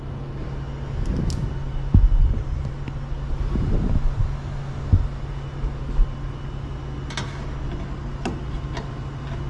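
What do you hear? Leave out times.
Scattered clicks and knocks of hands working the sheet-metal panels and wiring of an open air handler.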